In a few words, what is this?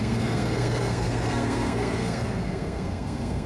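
car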